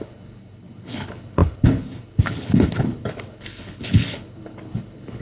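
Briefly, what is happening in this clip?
Cardboard kit box being handled and opened by hand.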